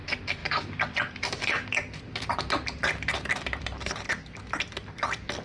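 Rapid, irregular crackling and scratching right at the microphone, as the cat's fur rubs against the phone.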